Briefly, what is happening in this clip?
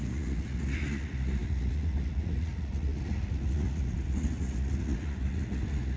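Freight cars of a slow CN train rolling past: a steady low rumble of steel wheels on rail.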